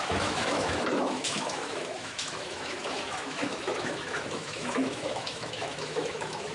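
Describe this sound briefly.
Tap water pouring into a metal bucket standing in a water-filled concrete trough: a steady run of splashing and trickling.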